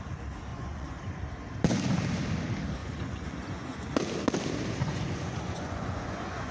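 Aerial fireworks bursting overhead: a loud boom about one and a half seconds in that rumbles on afterwards, then two sharp cracks a little past halfway, over the steady low rumble of the ongoing display.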